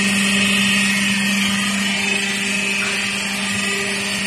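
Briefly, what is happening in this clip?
Automatic chain link fence making machine running: a steady motor hum with a higher whine.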